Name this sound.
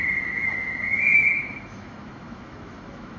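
whistle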